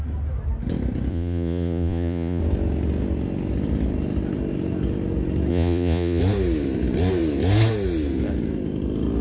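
Petrol chainsaw running at idle, then revved up and down four times in quick succession about five and a half seconds in.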